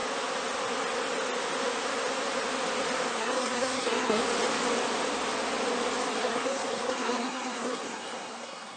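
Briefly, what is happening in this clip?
Many honeybees buzzing in flight around beehive entrances, a dense steady hum, typical of young bees making their orientation flight.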